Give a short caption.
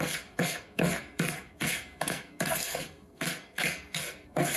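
Two table knives cutting butter into a crumbly flour-and-sugar mixture in a plastic mixing bowl.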